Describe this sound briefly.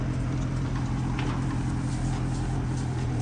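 Ferguson FE35 'Grey and Gold' tractor engine running steadily under the driver, as the tractor is put in reverse and backed up slowly.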